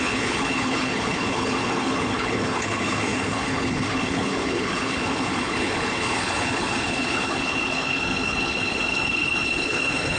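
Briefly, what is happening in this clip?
Siemens Class 700 Desiro City electric multiple unit pulling into the platform at low speed.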